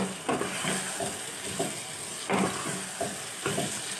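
Wooden spatula stirring chicken and freshly added tomato-onion paste in a nonstick kadai, scraping and knocking against the pan in irregular strokes. The loudest knocks come at the start and about two and a half seconds in, over a faint sizzle.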